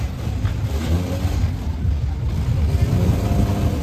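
Off-road 4x4 vehicle's engine running, a loud steady low rumble.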